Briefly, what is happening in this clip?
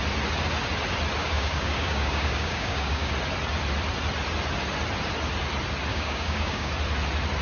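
Steady rain falling on a tin roof, an even hiss with a low rumble underneath.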